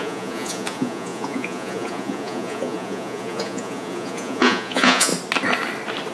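A person drinking water from a plastic bottle: quiet sips and swallows with small clicks. Two sharp snaps stand out about four and a half seconds in, and a few more knocks come near the end.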